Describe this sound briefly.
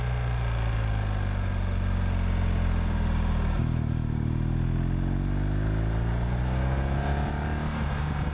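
Motorcycle engine on a track lap, its revs climbing and falling again and again as the bike accelerates out of corners and slows into them.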